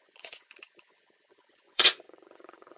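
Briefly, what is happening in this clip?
Flour being sifted through a small plastic hand sieve over a glass bowl.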